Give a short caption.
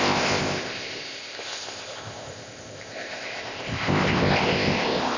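Small Mediterranean Sea waves breaking and washing up a sand-and-pebble beach.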